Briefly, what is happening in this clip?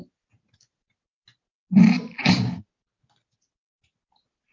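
Speech only: a voice in a few short utterances, with dead silence between them.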